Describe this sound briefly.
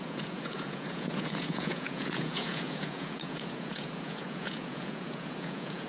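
Scattered clicks, light rustling and a few sharp knocks as a landing net and a pair of fishing pliers are handled in a kayak.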